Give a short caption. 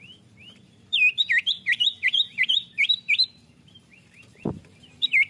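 Common iora singing.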